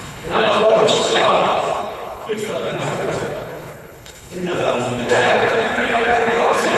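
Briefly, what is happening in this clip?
Badminton rally in a sports hall: rackets strike the shuttlecock at irregular intervals, with short squeaks of shoes on the wooden floor between hits, all echoing in the hall.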